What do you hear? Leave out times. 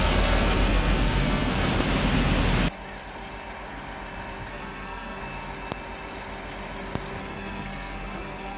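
DB Class 232 'Ludmilla' diesel locomotive's V16 diesel engine working at full load: a loud, steady drone.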